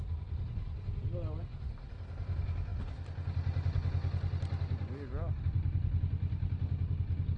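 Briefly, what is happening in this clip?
An engine running steadily with a fast, even low pulse.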